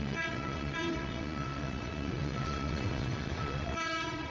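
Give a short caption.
PNR train built by INKA sounding its horn as it approaches.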